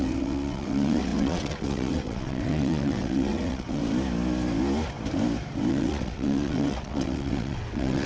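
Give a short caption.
Enduro motorcycle engines revving unevenly under load on a steep rocky climb, the pitch rising and falling constantly as the throttle is worked.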